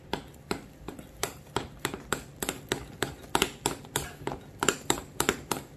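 A stirring utensil clicking against the side of a mixing bowl in a steady rhythm, about three strokes a second, as flour is stirred by hand into a soft nastar cookie dough.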